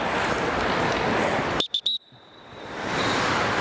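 Hockey skate blades scraping and carving the ice as several players skate backward C-cuts, a loud steady hiss. About two seconds in it breaks off with a few clicks and a short high tone, then the hiss builds back up.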